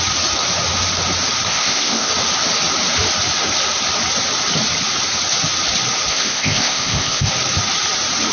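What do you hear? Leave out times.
Steady hiss throughout, with soft scattered clicks and squelches as fingers mix rice and pumpkin curry on a stainless steel plate.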